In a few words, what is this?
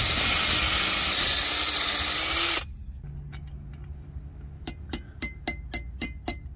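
drill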